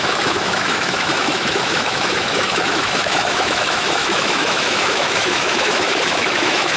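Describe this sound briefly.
Shallow water rushing and churning over stones, a steady unbroken wash of foamy water.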